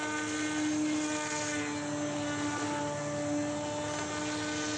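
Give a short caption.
Radio-controlled model airboat's motor and air propeller running with a steady buzzing whine.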